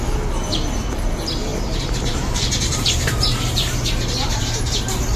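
Small birds chirping repeatedly in the trees, short high calls over a steady low hum. The sound cuts out for an instant near the end.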